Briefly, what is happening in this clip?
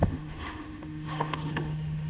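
Steady low hum of a boat motor on a small fishing boat, with a few scattered clicks and knocks.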